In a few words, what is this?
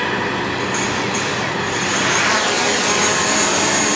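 drone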